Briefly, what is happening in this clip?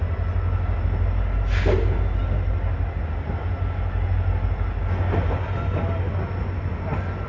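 Passenger coach of a diesel-hauled express rolling along the rails with a steady low rumble.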